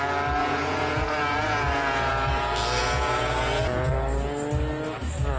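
Racing motorcycle engines revving hard as bikes pass close, the pitch sweeping up and down with throttle and gear changes.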